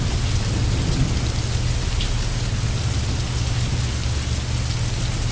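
Steady background bed: an even, rain-like hiss over a low, unchanging hum.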